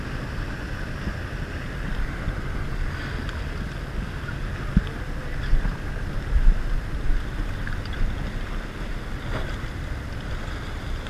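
Small boat's outboard motor running low, under wind buffeting and water sloshing against the hull, with a few louder low thumps about six and a half seconds in.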